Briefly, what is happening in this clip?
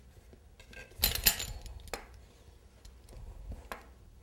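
Pizza-cutter wheel cutting a slab of fondant, its blade scraping and clicking against the countertop in a few short strokes.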